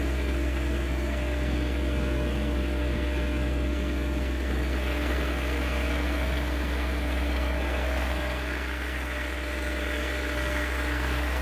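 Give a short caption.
The Kubota D1803 three-cylinder diesel engine of a BOMAG BW 120 AD-5 tandem roller running steadily, with a deep, even rumble and a steady hum.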